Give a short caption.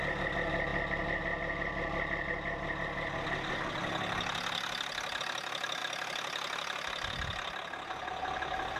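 The Caterpillar six-cylinder turbo diesel of a 1990 Peterbilt semi idling steadily, freshly started after months of sitting.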